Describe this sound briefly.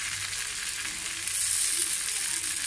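Banana and wheat-flour batter pancakes sizzling in oil on a nonstick pan: a steady frying hiss that swells louder a few times.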